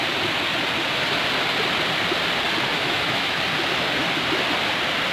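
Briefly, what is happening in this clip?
Shallow rocky stream running steadily over stones and small cascades, a constant rush of water.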